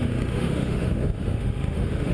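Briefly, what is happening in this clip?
Dirt bike engine heard from on board, running under changing throttle while riding through sand, its pitch rising and falling.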